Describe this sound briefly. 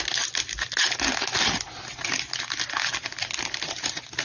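Foil wrapper of a Panini Prizm basketball card pack being torn open and crinkled by hand: an irregular run of sharp crackles and rustles.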